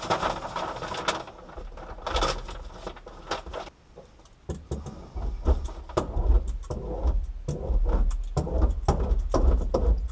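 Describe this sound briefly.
Hands working sheets of foil-faced Dynamat sound deadener onto a car's sheet-metal floor pan: dense crackling, rustling and knocking as the sheets are pressed and smoothed down.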